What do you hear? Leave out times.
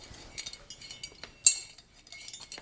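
Light metal clinks and rustling as a ceiling fan's sheet-metal canopy is handled and slid down over the downrod onto the motor housing.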